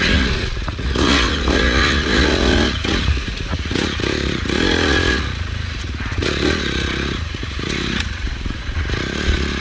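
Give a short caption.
Dirt bike engine heard from the bike itself, revving up and falling back again and again as the throttle opens and closes, with clattering and scraping from the machine over rough ground and a few sharp knocks.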